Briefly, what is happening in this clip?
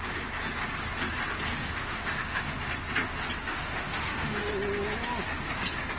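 Tractor-drawn potato harvester working: its conveyor chains and the potatoes on them rattling steadily with many small knocks, over the tractor's engine running.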